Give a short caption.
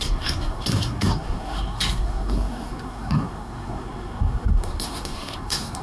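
Cardboard router box being handled and its sealing tape cut open with a pen tip: irregular short scrapes, scratches and taps.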